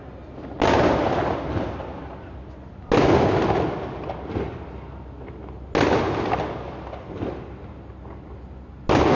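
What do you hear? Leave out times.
Aerial fireworks bursting overhead.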